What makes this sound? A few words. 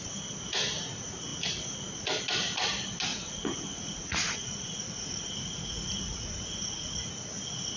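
switch plate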